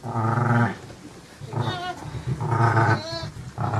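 Sheep bleating: a ewe gives three short, low calls to her newborn lambs, and higher, wavering bleats come in twice, about two seconds in and again a little past three.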